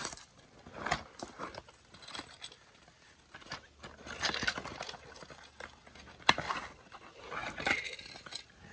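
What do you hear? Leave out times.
Cardboard toy box being handled and opened by hand.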